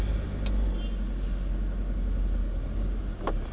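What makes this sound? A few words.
truck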